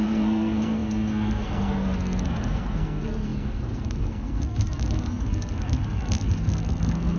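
Nissan 350Z's 3.5-litre V6 heard from inside the cabin under way on track. The engine note sags and falls away about two seconds in, leaving rumbling tyre and road noise, and comes back, slowly rising, near the end as the car drives out of a bend.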